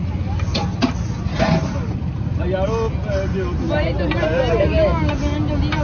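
A metal spatula scraping and knocking on a large flat tawa griddle as wet haleem is worked across it, with a few sharp knocks in the first two seconds. Under it runs a steady low rumble of street traffic, and voices talk in the background from about halfway.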